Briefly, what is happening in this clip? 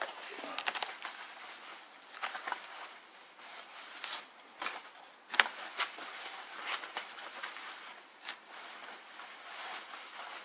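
Plastic packing material, foam wrap sheets and bubble wrap, crinkling and rustling as hands dig it out of a cardboard shipping box, with many sharp crackles.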